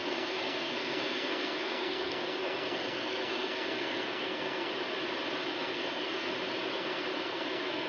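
DB Regio double-deck regional train running past on the platform track: a steady, even noise of the coaches rolling over the rails, with a low steady hum underneath.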